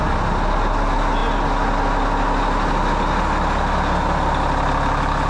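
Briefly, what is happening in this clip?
Cummins N14 inline-six diesel engine running steadily just after being started on its newly replaced starter.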